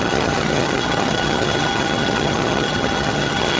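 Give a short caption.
Military helicopter cabin noise in flight: a steady rushing drone with several high, steady whining tones from the turbine engines and gearbox.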